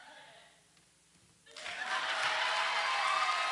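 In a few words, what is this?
applause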